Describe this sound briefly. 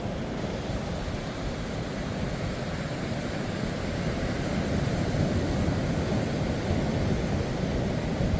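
Small waves breaking and washing up a sandy beach: a steady rushing wash that rises and falls slowly in loudness, with a low rumble of wind on the microphone.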